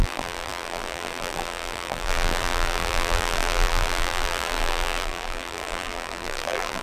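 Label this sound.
lake waves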